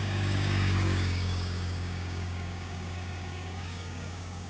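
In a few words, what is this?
vehicle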